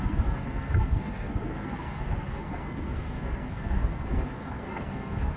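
Steady low wind rumble on the microphone, with faint, repeated high chirps from begging nestlings.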